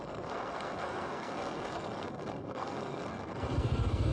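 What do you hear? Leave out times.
Wind rushing over the microphone of a moving motorcycle.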